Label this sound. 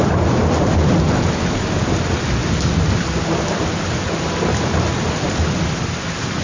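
thunderstorm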